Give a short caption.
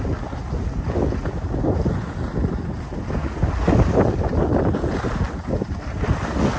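Wind rushing over the microphone of a camera carried by a moving skier, with skis sliding and scraping on packed snow.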